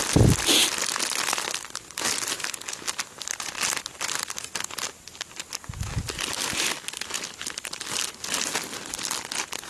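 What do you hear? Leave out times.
Clear plastic poly bags holding flannel shirts crinkling and rustling as they are handled and turned over, in irregular bursts.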